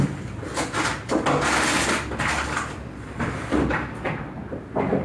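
Hand cleaning of a wardrobe: irregular swishes of a cloth wiping its surfaces, with scattered light knocks and clatters of things being handled, loudest about one and a half seconds in.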